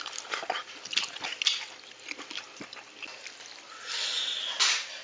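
Chopsticks stirring and lifting noodles in a bowl of jjamppong soup: quick wet clicks and taps against the bowl, then a longer wet rustle about four seconds in, ending in a sharp tap.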